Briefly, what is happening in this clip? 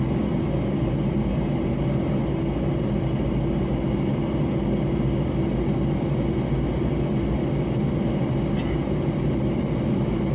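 Jet airliner's underwing turbofan engines running at idle, heard from inside the cabin.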